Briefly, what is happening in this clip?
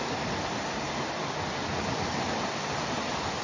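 Steady rushing wash of the sea mixed with wind, with no distinct breaking waves and only gentle swells in loudness; wind flutters on the microphone.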